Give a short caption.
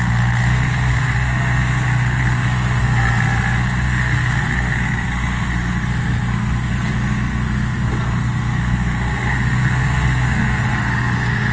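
Diesel engine of a Komatsu crawler excavator running with a steady low hum while the machine digs and swings to load a dump truck.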